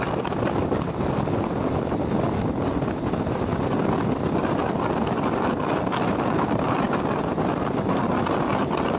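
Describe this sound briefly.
Passenger train running at speed, a steady rumble of the coaches on the track broken by many quick clicks and knocks, with wind buffeting the microphone.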